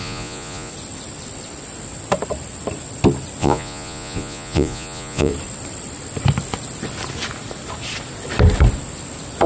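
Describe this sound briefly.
Repeated chopping strikes.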